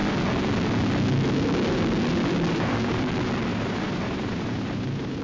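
A large fire burning: a loud, steady rushing noise that eases off slightly near the end.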